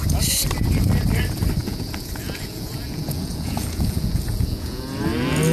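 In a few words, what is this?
cattle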